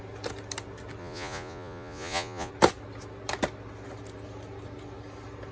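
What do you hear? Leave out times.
Plastic VHS tape case being handled and opened.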